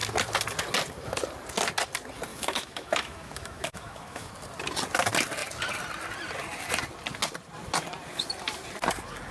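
Skateboard wheels rolling on concrete, with many sharp clacks and knocks of the board landing and striking the ground and ledges, a run of them bunched together about five seconds in.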